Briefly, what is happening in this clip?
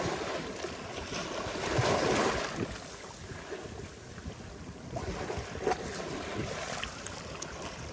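Ocean waves breaking on a sandy beach.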